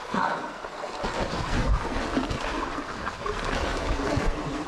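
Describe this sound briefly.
Shallow river current rippling and splashing close by, as a steady rushing wash.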